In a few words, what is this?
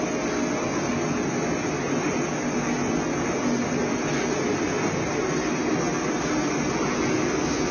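mixer motor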